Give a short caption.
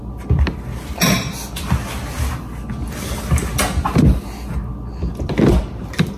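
Spatula scraping and knocking against a mixing bowl as toppings are folded into thick cookie batter: irregular knocks throughout.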